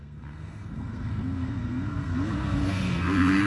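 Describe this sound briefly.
Dirt bike engine accelerating hard, its pitch climbing and dropping back again and again as it shifts up through the gears.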